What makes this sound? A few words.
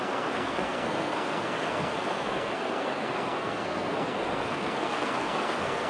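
river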